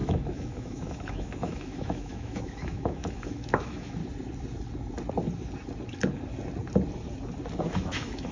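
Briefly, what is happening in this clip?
A wooden spoon stirring rice in a saucepan of steaming water: the water swishes.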